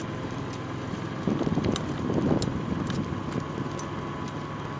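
Golf cart driving over a fairway: a steady motor hum with scattered rattling clicks, louder and rougher for a second or so in the middle.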